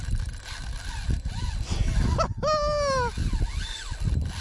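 Spinning reel's drag giving line to a running jack crevalle, heard as a short whine that falls in pitch about two and a half seconds in, with fainter whines around it. Wind rumbles on the microphone throughout.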